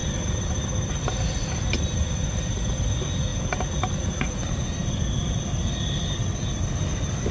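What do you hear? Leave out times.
Steady insect drone, one unbroken high tone, over a low steady rumble, with scattered light clicks and rustles of leaves being handled.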